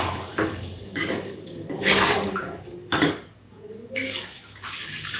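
Water poured from a steel tumbler into a hot kadai of frying egg-and-potato masala, splashing and sizzling in short bursts about once a second, with a metal spatula stirring the pan.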